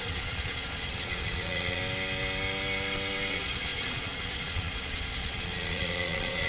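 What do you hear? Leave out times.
Moped engine running while ridden, its steady note shifting in pitch a few times with speed, with wind rush on the microphone.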